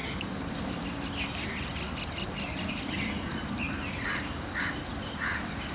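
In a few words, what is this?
jungle ambience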